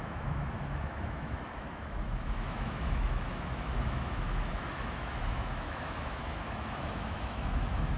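Steady rumble of road traffic, with low gusts of wind on the microphone.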